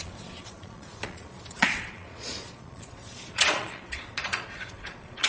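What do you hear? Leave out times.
A changing-room locker being opened and handled.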